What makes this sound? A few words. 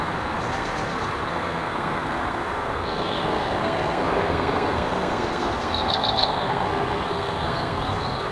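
ambient noise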